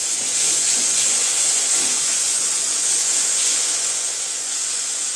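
Spiced tomato, ginger and green chili paste frying in mustard oil in a kadai, sizzling steadily as it is stirred with a wooden spatula: the masala being fried down before water is added.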